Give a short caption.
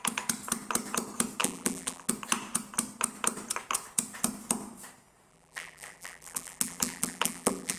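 Garlic cloves being crushed by pounding.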